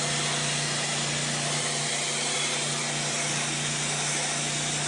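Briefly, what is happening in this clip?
Pressure washer running at about 3000 PSI, feeding a wet sandblast gun: a steady machine hum under the loud hiss of the water-and-abrasive jet blasting rust off steel.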